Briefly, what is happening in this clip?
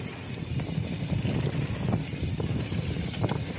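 Mountain bike rolling fast down packed-dirt singletrack: steady tyre noise on the dirt and wind on the microphone.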